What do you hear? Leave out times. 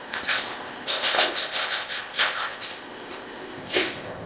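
Metal clinking and rattling of a hand wrench and bolts against a steel welding cart's frame and perforated panel as the bolts are fastened, in several quick clusters of rapid clicks with short pauses between them.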